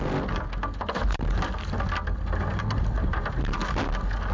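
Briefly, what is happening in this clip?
Formula offroad buggy's engine running hard while thrown dirt and gravel pelt its body panels in a dense, irregular patter of sharp ticks and clatters.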